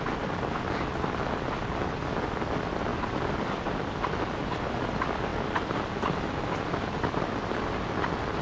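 Steady downpour of rain, with scattered sharp taps of drops hitting an umbrella overhead.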